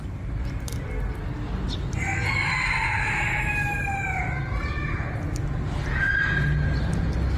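An animal's drawn-out call, falling in pitch, about two seconds in, and a shorter call near the end, over a low steady rumble.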